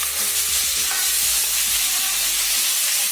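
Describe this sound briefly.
Sliced onions sizzling as they fry in hot oil in an aluminium kadhai, stirred with a metal spoon.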